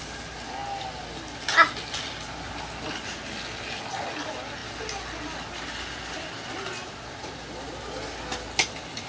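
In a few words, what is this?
toy train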